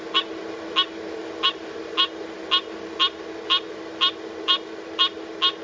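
A tree frog calling: short calls repeated evenly about twice a second, over a steady low hum.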